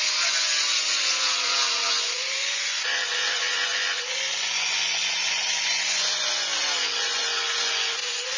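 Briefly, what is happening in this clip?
Handheld electric sander with a foam-backed sanding pad running against a wooden dagger handle. Its motor pitch dips and recovers as the wood is pressed into the pad.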